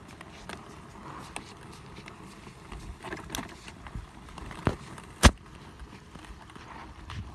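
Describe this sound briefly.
Small caster trolley carrying a water-filled garbage can being pushed over rough pond ice: a steady rolling rattle with scattered clicks and knocks.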